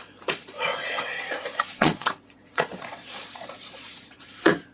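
Objects being handled and set down on a tabletop: two sharp knocks about two and a half seconds apart, with soft rustling and small clicks between them.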